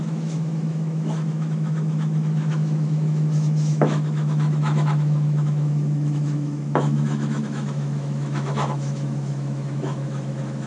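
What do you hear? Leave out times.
Scraping and rubbing of acetone-and-alcohol-softened traction-mat adhesive off a jet ski's gel coat deck with a wooden scraper, with a few sharp clicks, over a steady low hum.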